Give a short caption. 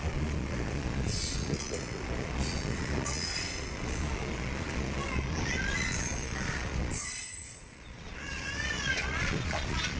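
Passenger train running, heard from on board through an open window: a steady rumble of wheels on the rails, with high-pitched wheel squeals that come and go.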